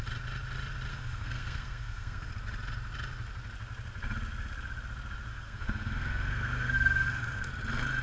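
ATV engine idling steadily, then picking up revs about five and a half seconds in as the quad moves off.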